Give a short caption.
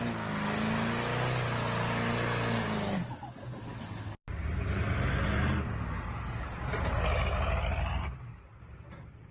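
Diesel pickup truck engines revving hard across several short clips, with abrupt cuts between them. In the longest, a lifted Dodge Ram spins donuts on snow, its engine rising and falling in pitch again and again.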